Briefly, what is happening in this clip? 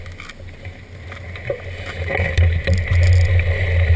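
Gusty wind rumble and buffeting on the microphone, with scattered clicks.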